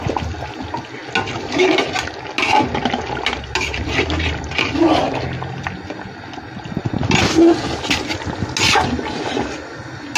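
Chicken and potato curry being stirred in a large metal pot: irregular wet scrapes and knocks of the spoon against the pot, loudest about six and a half to eight and a half seconds in.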